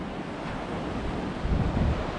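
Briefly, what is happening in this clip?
Small ocean surf breaking and washing up the beach in a steady rush.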